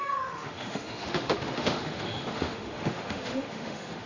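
A congregation sitting down. A short squeak rises and falls at the very start, then comes a steady shuffle and rustle with many scattered clicks and knocks of seats and chairs.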